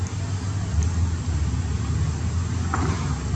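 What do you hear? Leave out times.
Steady low outdoor rumble.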